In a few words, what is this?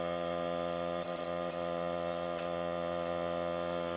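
air compressor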